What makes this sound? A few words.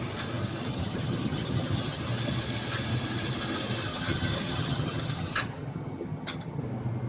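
cordless drill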